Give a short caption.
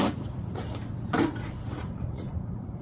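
Sheet-metal bus sign housing being handled on a workbench.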